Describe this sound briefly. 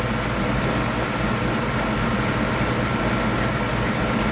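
Loud, steady mechanical drone with a constant low hum, unchanging throughout.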